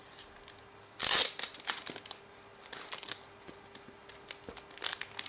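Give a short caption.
Paper or plastic card packaging being torn open and crinkled by hand.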